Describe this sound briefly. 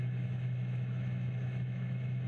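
Motorcycle engine running steadily at cruising speed, heard from the handlebars.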